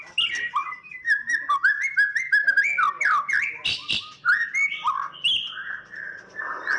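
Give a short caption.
White-rumped shama singing vigorously: a long, varied run of rapid whistled phrases, sliding notes and trills.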